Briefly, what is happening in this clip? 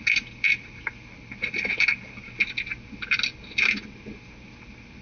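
Kittens scuffling and rolling on bedding.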